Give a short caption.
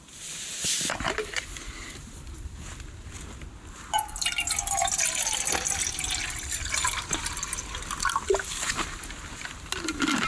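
Water poured from a bottle into a metal camping mug set on a gas canister stove, splashing and gurgling in the mug, with a few sharp clicks and knocks.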